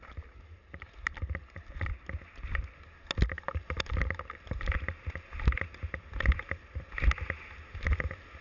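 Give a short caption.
Longboard wheels rolling on asphalt and wind rushing over an action camera's microphone, growing to a steady, slowly louder rush as the board picks up speed downhill.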